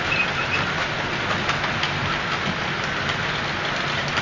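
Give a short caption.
Model freight train rolling around a curved track, a steady rumble of small wheels with fine rapid clicking over the rail joints and a low motor hum.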